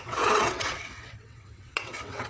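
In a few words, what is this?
spoon stirring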